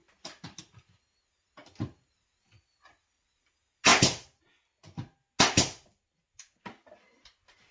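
Pneumatic nail gun firing twice, about a second and a half apart, each shot a loud sharp bang with a burst of air, nailing 1x2 pine trim board to the top of a window frame. A few lighter knocks come before the shots.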